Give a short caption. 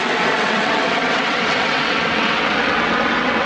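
Bombardier Global 6500 business jet's twin Rolls-Royce Pearl 15 turbofans at takeoff power as it lifts off and climbs past. A high whine drops in pitch as the jet goes by.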